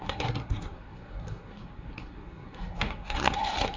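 Plastic zip-top bag crinkling, with small clicks as its zipper seal is pressed shut along the track; a dull thump near the end.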